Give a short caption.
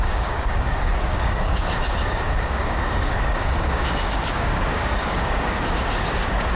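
Night insects calling in chorus.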